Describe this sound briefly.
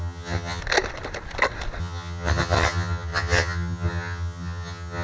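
Wind and movement rumble on a body-worn camera.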